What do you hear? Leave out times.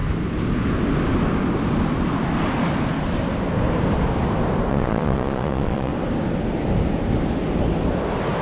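Ocean surf washing onto a sandy beach, with wind buffeting the microphone in a steady low rumble.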